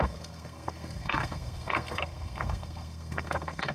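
Loose beach stones clacking together: irregular sharp knocks, several a second apart, over a low steady hum.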